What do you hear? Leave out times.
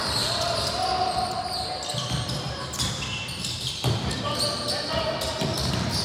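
Basketball game in a large indoor hall: a ball bouncing repeatedly on the hardwood court as players dribble, with voices of players and spectators echoing throughout.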